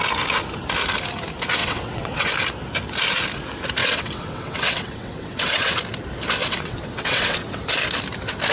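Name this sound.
footsteps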